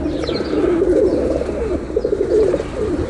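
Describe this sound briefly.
Domestic pigeons cooing continuously in a loft, several birds overlapping.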